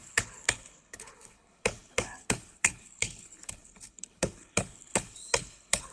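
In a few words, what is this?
tool strikes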